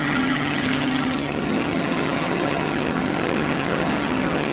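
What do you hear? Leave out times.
John Deere 1025R compact tractor's three-cylinder diesel engine running steadily.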